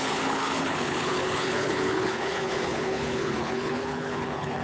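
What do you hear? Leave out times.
Drag-racing muscle car engines.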